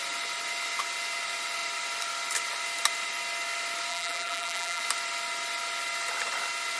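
A few light, sharp clicks and taps as painted wooden shutter louvers are handled and set in their clamped frame, with a faint rustle near the end. A steady hum runs underneath.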